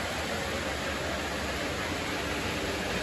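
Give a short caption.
Model trains running on a layout: a steady mechanical rumble of wheels and motors on the track.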